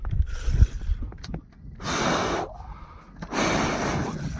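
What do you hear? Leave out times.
A man breathing hard in three loud, hissing gasps, the last with a short voiced grunt, out of breath while fighting a fish on a bent rod.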